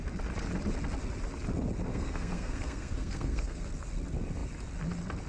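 Wind buffeting the microphone, mixed with the rumble of mountain bike tyres rolling fast down a loose dirt singletrack.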